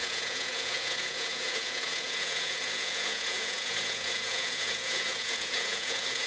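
Single-serve personal blender running steadily at one pitch, its motor whining as it grinds walnuts, almonds, pine nuts, green chillies, coriander, spring onion and cream into a very thick paste.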